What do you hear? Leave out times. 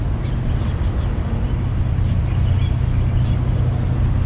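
Outdoor hillside ambience: a steady low rumble with faint, short bird chirps scattered throughout.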